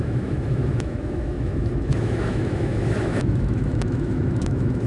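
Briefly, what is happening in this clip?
Renault Clio heard from inside the cabin while driving: a steady low rumble of engine and tyre road noise that changes abruptly a few times.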